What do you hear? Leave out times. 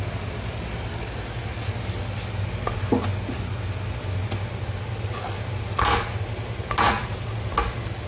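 Steady low mechanical hum.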